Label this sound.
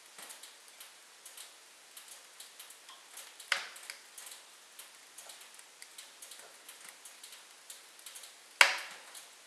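wood fire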